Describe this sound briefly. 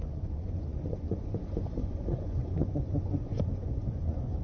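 Wind rumbling on the microphone over a boat deck.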